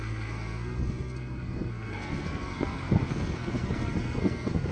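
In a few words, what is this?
tractor engine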